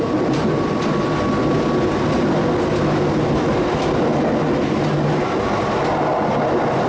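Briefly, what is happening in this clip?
JR 213 series electric train running, heard from the gangway between two cars.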